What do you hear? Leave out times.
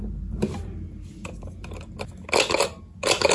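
Plastic Marvel Mighty Muggs Iron Man figure being worked by hand: a few light plastic clicks as it is picked up.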